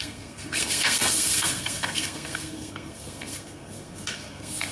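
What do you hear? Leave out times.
A sheet of plain white paper handled and folded on a table: soft rustles and scattered crinkles.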